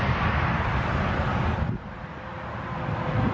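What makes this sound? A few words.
wind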